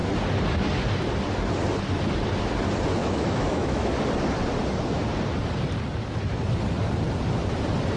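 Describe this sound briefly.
Tsunami surge flooding over a coast: a steady rush of seawater and wind with a deep rumble underneath.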